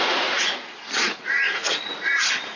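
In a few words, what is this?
river, crow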